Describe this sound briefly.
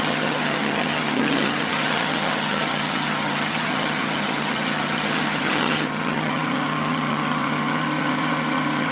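Hot Boss 4000 PSI hot water pressure washer running: its gas engine drones steadily under the hiss of the high-pressure spray.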